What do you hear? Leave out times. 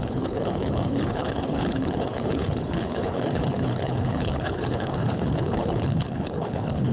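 Plarail battery-powered toy train running on blue plastic track, heard close up from the camera car it pulls: a steady motor whir and wheel rattle, broken by frequent sharp clicks as the wheels cross the track joints.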